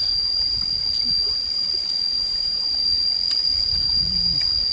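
A steady high-pitched insect drone held without a break, over a low rumble of wind, with a few faint taps and clicks.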